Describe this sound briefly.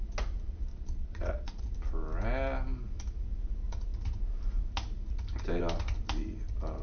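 Typing on a computer keyboard: irregular keystroke clicks, with a steady low hum underneath.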